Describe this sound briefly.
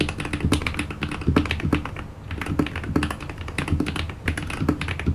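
Continuous fast typing on a Royal Kludge RK100 mechanical keyboard fitted with KTT Kang White linear switches and double-shot PBT keycaps, the large keys such as the space bar and backspace tape-modded: a dense run of key clacks with a few short pauses.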